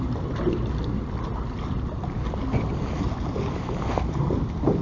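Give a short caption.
Water lapping against the hull of a small boat over a steady low rumble.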